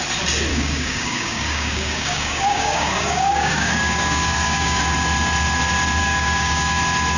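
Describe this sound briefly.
Richpeace rotating-head automatic sewing machine running, its motor whine over a fast low needle-stroke hum.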